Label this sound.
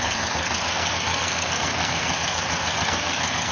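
tractor engine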